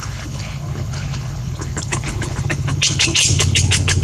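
Baby macaque giving rapid, short high squeals that grow louder from about two seconds in, as its mother pushes it off her chest, over a steady low hum.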